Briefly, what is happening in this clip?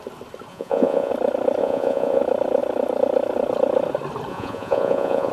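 Scuba diver breathing through a regulator, heard underwater.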